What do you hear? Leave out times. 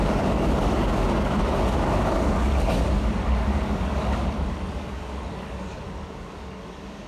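Keikyu New 1000 series electric train pulling out of the station.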